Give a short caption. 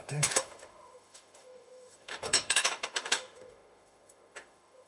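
Metal clinks and rattles as a motorcycle's chrome headlight rim and lamp unit are worked back into the headlight shell.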